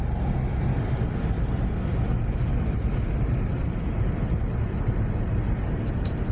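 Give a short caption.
Steady road noise of a car driving, heard from inside the cabin.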